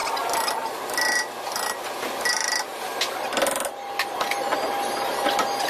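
Irregular metallic tapping, clinking and knocking as a screwdriver is worked through a hole cut in a rear disc brake rotor to tap the drum-in-hat parking brake shoes inward, freeing a rotor rusted onto the hub. Some of the strikes ring briefly.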